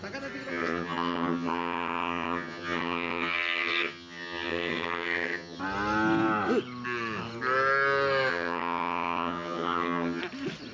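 A herd of Bargur calves and cows mooing, loud calls one after another that often overlap, each bending up and down in pitch.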